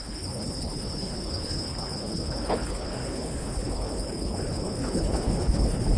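A steady, high-pitched cricket chorus over a low rumble that slowly grows louder, with a sharp click about two and a half seconds in and another near the end.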